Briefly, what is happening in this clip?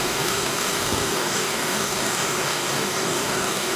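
Steady sizzling of aromatics caramelizing in a wok.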